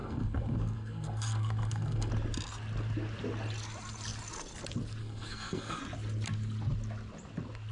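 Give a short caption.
Bow-mounted electric trolling motor humming steadily, cutting out briefly a few times.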